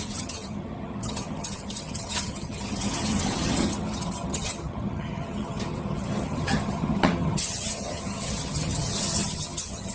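Wrapping material being crinkled and rustled in several bursts, the longest near the end, with a sharp click in between, over a steady low hum.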